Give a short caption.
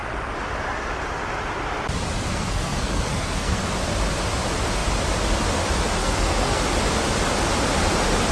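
Several small waterfalls cascading over rocks into a shallow pool, making a steady rush of falling water.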